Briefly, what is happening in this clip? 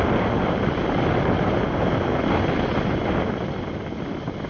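Airflow buffeting the action camera's microphone during a paraglider flight: a loud, steady rush of wind noise that swells and eases in gusts.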